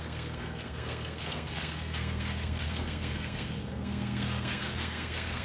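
Knife cutting through a raw salmon fillet on a cutting board, a run of soft slicing scrapes with rustling of the plastic the fish lies on, over a steady low hum.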